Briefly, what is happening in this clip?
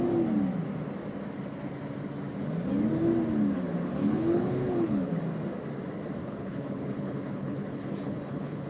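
Iveco Crossway LE bus's Cursor 9 six-cylinder diesel engine, heard from inside the bus. The revs rise and fall in several short swells.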